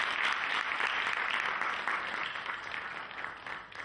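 Audience applauding, many hands clapping, the applause fading away toward the end.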